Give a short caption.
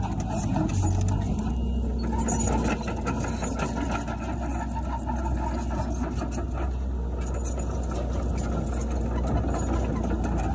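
Diesel engine of heavy earthmoving machinery running steadily, with many small clicks and rattles over it.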